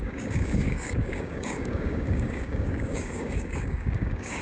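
Wind buffeting the microphone in a steady low rumble, with wet slurping and smacking as noodles and octopus are sucked in and chewed several times.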